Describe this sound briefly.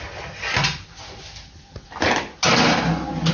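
A few knocks.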